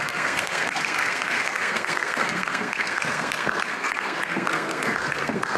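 Audience applauding steadily, with many individual hand claps standing out.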